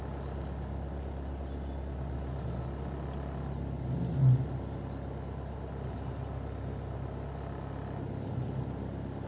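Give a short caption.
Steel motorboat's engine idling steadily. A few short knocks and clatters on the boat.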